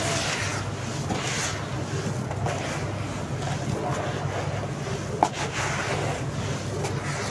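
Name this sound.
sand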